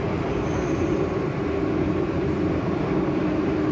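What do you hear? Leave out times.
Inside an MTR M-Train, a Metro-Cammell electric multiple unit, in motion: a steady rumble of wheels on rail and running gear.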